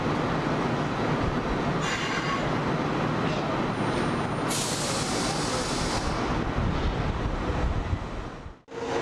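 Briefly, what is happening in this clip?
Kintetsu 3200 series electric train on the move.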